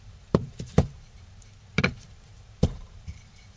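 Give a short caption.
Wooden carving pieces and a bar clamp being handled and set down on a hard tabletop.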